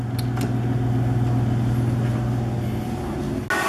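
Steady low hum of an elevator, with a couple of faint clicks early on. Near the end it cuts off suddenly into busy lobby ambience with hiss and chatter.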